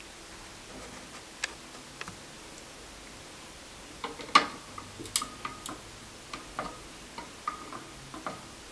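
Small metal clicks and ticks of pliers gripping and bending the solder pins of an old NiCad battery on a circuit board. A few faint clicks come first, then a cluster about halfway through with the loudest click, followed by a run of lighter, slightly ringing ticks.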